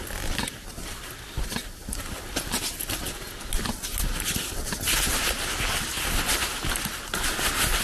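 Footsteps walking on a dirt path, with fabric rustling against the microphone; two sharp clicks about three and a half seconds in, the first the loudest sound.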